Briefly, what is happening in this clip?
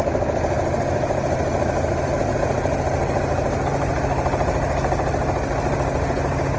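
Helicopter cabin noise in flight: the engine and rotor make a loud, steady drone with a constant low hum under a dense rushing noise.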